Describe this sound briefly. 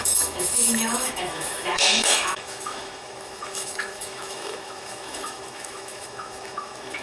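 Kitchen utensil clinking and scraping against a dish as mashed potatoes are spooned onto a pie.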